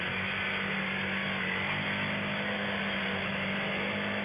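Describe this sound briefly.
Can-Am Outlander 800 ATV's V-twin engine held at high revs while its tyres spin through deep mud and water, with a steady rush of churned mud and spray under the engine note.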